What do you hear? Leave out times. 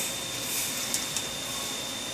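Milltronics CNC lathe idling with its spindle stopped.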